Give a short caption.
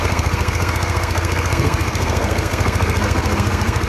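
Honda RS150R's single-cylinder engine idling steadily while its idle speed is set with a newly fitted manual idle air control valve. The idle had been sitting too high before the valve was swapped.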